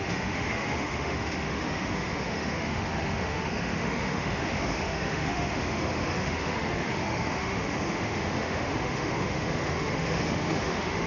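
Steady background din of a busy covered market hall, an even wash of noise with no single sound standing out.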